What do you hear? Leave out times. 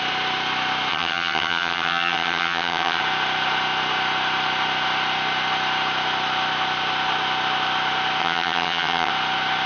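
Small stationary petrol engine running steadily at speed, spinning a motorcycle's front wheel fast, with a steady high whine. The paste-coated brake shoes are set to rub lightly on the drum's high spot, grinding the out-of-round drum that causes front brake judder.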